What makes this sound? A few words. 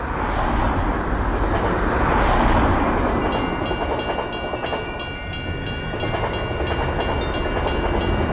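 railroad crossing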